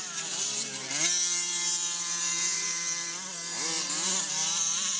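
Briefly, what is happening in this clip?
Small two-stroke petrol engines of 1/5-scale Losi RC cars racing, revving up and dropping back over and over, several engines at different pitches overlapping.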